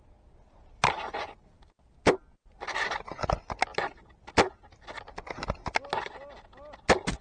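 Airsoft rifle shots: a string of sharp single cracks at uneven intervals, about a dozen in all, with scuffing and rustling in dry brush between them.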